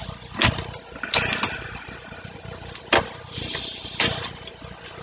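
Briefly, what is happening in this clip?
Small plastic gel polish pots and their lids being handled and set down, giving a handful of sharp clicks and light knocks at irregular moments.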